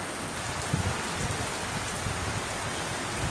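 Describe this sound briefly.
Heavy rain pouring steadily.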